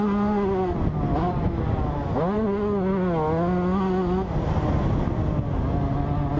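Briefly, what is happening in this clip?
Yamaha YZ125 two-stroke motocross engine heard from on board, revving up and dropping back again and again as the rider works the throttle and gears on a dirt track.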